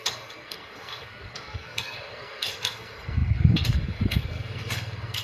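Irregular light metallic clicks and taps from satellite dish bracket and fittings being handled during assembly, with a brief low rumble a little past halfway.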